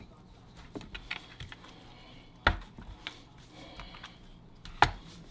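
Steaks being handled in a pan as oil and seasoning are rubbed in: a few sharp taps and knocks, the loudest about two and a half seconds in and again a couple of seconds later, over a faint steady hum.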